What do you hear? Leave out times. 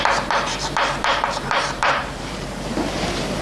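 Chalk writing on a chalkboard: a quick string of taps and scratchy strokes as letters are written.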